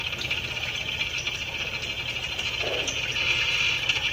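A steady, high-pitched chirring chorus of small animals in the background, made of fine rapid pulses. A brief, faint lower sound comes about three seconds in.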